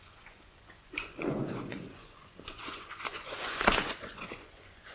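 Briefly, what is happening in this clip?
Artillery explosions heard from inside a dugout.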